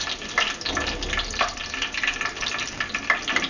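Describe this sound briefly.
Whole spices (cumin seeds, black cardamom, bay leaves and cinnamon) sizzling in hot desi ghee in a kadhai, a steady dense crackle of small pops: the tempering stage, with the spices frying in the fat.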